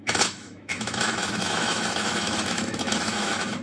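MIG welding arc on steel, a short burst about a quarter second in, then a steady crackling bead for about three seconds that stops just before the end, as a tread bracket is welded to the square steel-tube stair stringer.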